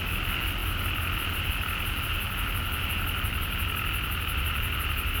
The Bamboo Curtain Studio, New Taipei City, Taiwan - Frog chirping
Frog chirping, Traffic Sound
Binaural recordings
Sony PCM D50 + Soundman OKM II